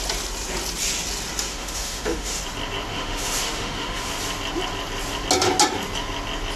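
Hot water hissing and splashing in a drum of soapy washing water, with metal pots clinking together a few times near the end.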